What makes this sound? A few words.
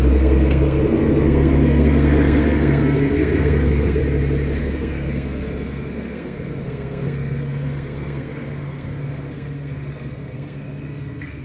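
vehicle engine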